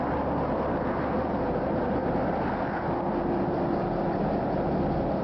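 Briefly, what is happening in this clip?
Norfolk Southern GP38-2 diesel-electric locomotive with its EMD 16-cylinder two-stroke engine running, a steady low drone, as it moves slowly with a string of tank cars.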